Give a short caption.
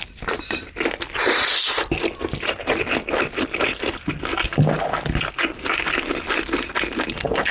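Close-miked eating sounds.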